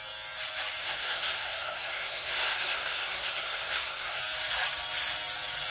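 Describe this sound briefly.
Electric shaver buzzing steadily as it shaves off a moustache.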